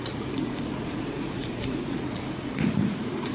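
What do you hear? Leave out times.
Plastic LEGO Technic parts being handled and pressed together: faint small ticks.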